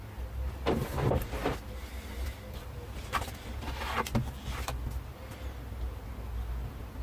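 Workbench handling noises: a few short knocks and scrapes as the filler-coated metal lamp body and tools are moved about, the loudest a sharp knock a little under one and a half seconds in.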